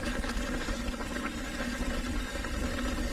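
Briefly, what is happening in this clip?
Trek Roscoe 8 hardtail mountain bike rolling fast down a rocky dirt trail: continuous tyre rumble and a steady hum, broken by frequent knocks and rattles as it hits rocks.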